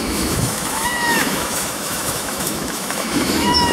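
Two faint, short animal calls about two and a half seconds apart, each rising and then falling in pitch.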